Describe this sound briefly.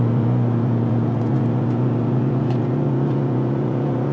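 1999 Nissan Serena Cargo's 2.3-litre LD23 diesel engine, heard from inside the van, accelerating hard through the gears.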